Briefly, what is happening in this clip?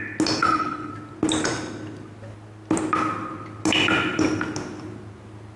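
Ice tools striking ice: about fifteen sharp, irregular strikes, each with a short ringing decay at the same pitches.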